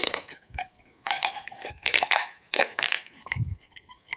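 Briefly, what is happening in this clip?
Irregular crunching and rustling from fidget toys being handled and squeezed close to the microphone, in short bursts with quiet gaps between.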